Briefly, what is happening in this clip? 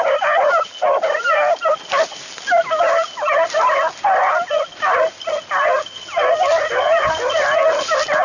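A pack of beagles baying as they run a rabbit, several dogs' voices overlapping almost without a break: the pack giving tongue on the scent trail.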